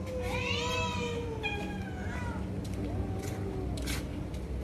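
Domestic cats meowing to be fed: one long meow that rises and falls, then a shorter one, then a fainter third.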